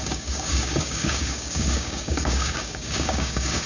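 Gloved hands mixing potato and carrot pieces with a wet spice paste in a plastic bowl: irregular soft squishing and rustling of disposable plastic gloves, over a steady low hum.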